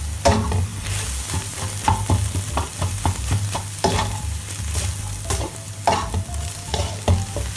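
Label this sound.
stir-frying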